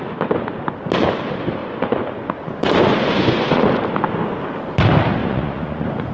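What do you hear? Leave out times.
Fireworks display.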